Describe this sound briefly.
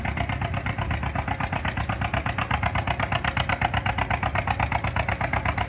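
Antique John Deere two-cylinder tractor engine running with a steady, rapid popping exhaust beat.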